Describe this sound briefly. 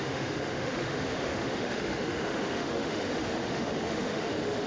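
Diesel freight locomotive approaching with its engine droning.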